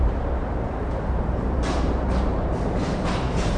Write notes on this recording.
Listerning to recycling #WLD2018